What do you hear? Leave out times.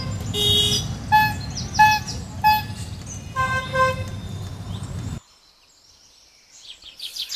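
Outdoor traffic ambience: a steady low rumble.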